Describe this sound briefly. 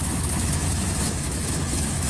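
Pontiac Ventura II's engine idling with a steady low exhaust note as the car rolls slowly along.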